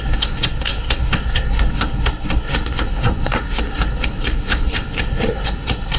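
A small ink sponge dabbing ink onto the edges of a cardstock layer: quick, even taps, about six a second.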